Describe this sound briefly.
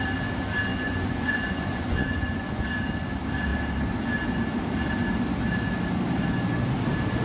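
Amtrak Northeast Regional train hauled by an electric locomotive passing close by at speed.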